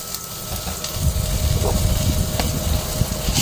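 A low rumble with a few light clicks, then frying sizzle starting up near the end as marinated chicken pieces are tipped into the hot nonstick pan with the sautéed onion, garlic and ginger.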